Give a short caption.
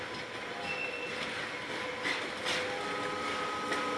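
British Rail Class 92 electric locomotive hauling a freight train of hopper wagons, growing steadily louder as it approaches.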